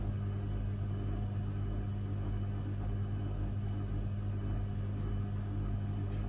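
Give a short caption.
Hoover Zodiac 12 front-loading washing machine spinning, a steady low motor hum and rumble with no change in pitch.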